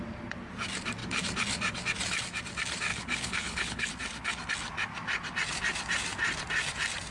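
A knife blade scraping rapidly in quick strokes, about five a second, starting about half a second in and stopping near the end, shaving fine tinder for a fire. A couple of light clicks come just before it.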